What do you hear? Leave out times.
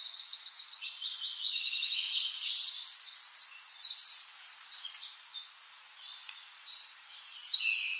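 Songbirds singing.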